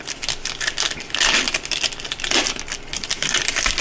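Foil wrapper of a Panini Prizm football card pack crinkling and crackling as it is torn open by hand.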